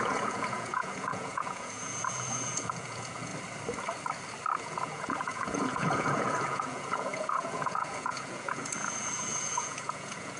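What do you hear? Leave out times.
Underwater sound of a scuba diver's regulator breathing.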